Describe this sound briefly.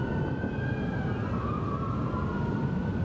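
Two fire apparatus sirens wailing, their pitches sweeping up and down out of step so they keep crossing each other, over a steady low rumble.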